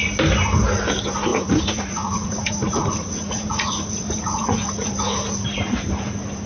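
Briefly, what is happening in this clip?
Close-up wet chewing of watermelon with sharp mouth clicks and smacks. Behind it run a steady drone of crickets and a hen clucking now and then.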